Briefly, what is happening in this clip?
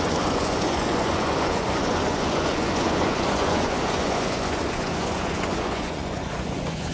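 Folded flatbed tarp being dragged across gravel.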